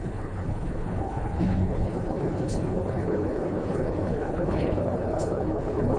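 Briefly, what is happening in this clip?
Tram running along its track, heard from the driver's cab: a steady rumble of wheels on rails and running gear, with a few faint clicks scattered through.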